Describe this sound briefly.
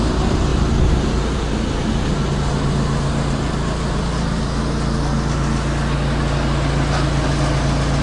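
Engine running steadily at constant speed with a low hum, powering the belt trailer and belt conveyor that load gypsum into a hopper rail car.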